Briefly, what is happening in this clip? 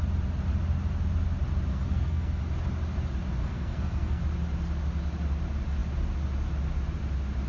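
Steady low rumble of a bus driving along a road, its engine and tyre noise heard from inside the passenger cabin.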